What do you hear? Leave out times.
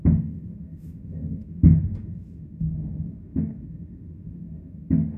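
Distant aerial firework shells bursting.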